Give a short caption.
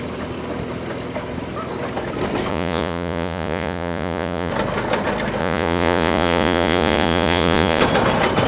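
Coleman KT196 go-kart's single-cylinder engine running as the kart pulls away and drives off.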